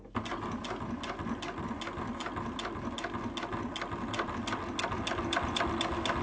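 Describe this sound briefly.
Industrial triple-feed (walking-foot) sewing machine, model 8672DN, stitching through leather with a fast, even rhythm of needle strokes. It runs in two long bursts that gain a little speed as they go.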